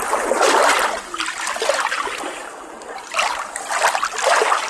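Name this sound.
waves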